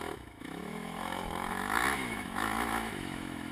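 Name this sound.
ATV engine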